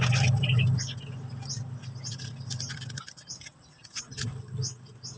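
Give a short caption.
Handling sounds: light knocks and scrapes as a metal plate, a tin can and a metal rod are moved about on a wooden bench, over a low rumble that comes and goes and high bird chirps in the background.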